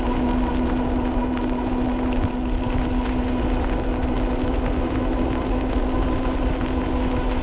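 Ariel Rider Grizzly e-bike ridden at a steady speed on a wet road: a steady hum from its hub motor over a constant rush of wind on the microphone and tyres on wet pavement.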